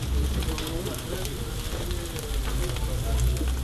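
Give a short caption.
Food sizzling and crackling on a flat-top griddle, a steady hiss with many small pops.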